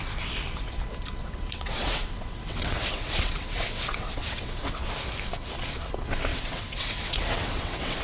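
Close-miked chewing and mouth sounds picked up by a clip-on collar microphone, with the crinkle of a paper tissue as hands are wiped, in many small irregular clicks and rustles.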